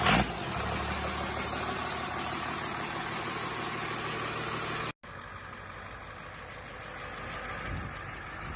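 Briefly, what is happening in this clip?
Turbo-diesel 12-valve Cummins inline-six idling steadily.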